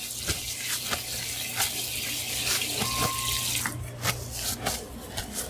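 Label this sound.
water tap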